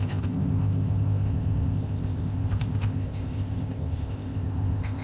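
A steady low hum throughout, with the soft scratching of a round paintbrush stroking acrylic paint onto a stretched canvas.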